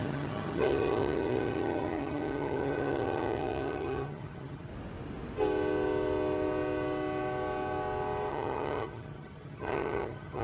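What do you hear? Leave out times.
Train horn blowing the grade-crossing signal, long, long, short, long, several tones sounding together, over the steady rumble of a Loram rail grinder train's cars rolling past. After the horn stops, the cars keep rolling by.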